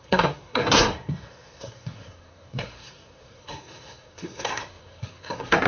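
Metal bench dogs clinking and knocking as they are moved between the holes of a perforated workbench top, with a plywood board knocking as it is handled near the end. There are several separate sharp clacks a second or two apart, the loudest about half a second in and just before the end.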